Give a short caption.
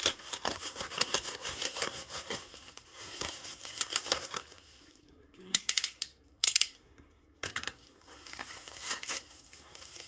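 Yellow padded bubble mailer being slit open with a box cutter and handled: irregular crinkling and tearing of the paper envelope.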